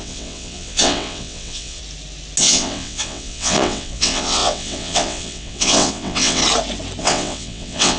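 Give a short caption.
Spatula stirring and scraping thick semolina sheera around an aluminium kadhai, in irregular strokes with sharp scrapes and knocks against the pan.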